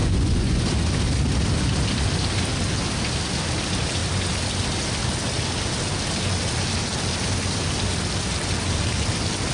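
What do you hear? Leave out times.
Heavy rain pouring down steadily in a thunderstorm.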